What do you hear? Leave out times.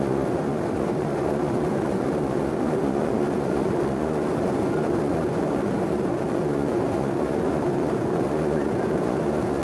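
Steady cabin noise of a Bombardier CRJ-700 in flight: the rear-mounted GE CF34 turbofans and airflow, loud and even.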